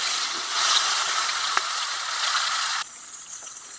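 Pineapple chunks sizzling as they fry in a wok, a loud hiss that drops to a quieter sizzle about three seconds in.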